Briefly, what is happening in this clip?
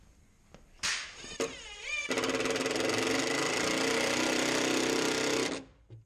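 Cordless impact driver driving screws into a plywood floor. A couple of short trigger bursts.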